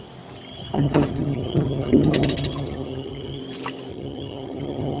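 A few knocks in the aluminum boat, then a short burst of rapid ratcheting clicks from a fishing reel, over a faint steady hum.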